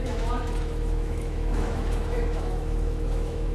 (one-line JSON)
{"title": "Vilnius Bus Station, Geležinkelio g., Vilnius, Lithuania - Bus station waiting hall, near an air conditioner unit", "date": "2019-07-19 12:00:00", "description": "A composite recording. Reverberating waiting hall is captured with stereo microphones, and nearby air conditioner hum is captured with dual contact microphones. Recorded with ZOOM H5.", "latitude": "54.67", "longitude": "25.28", "altitude": "140", "timezone": "Europe/Vilnius"}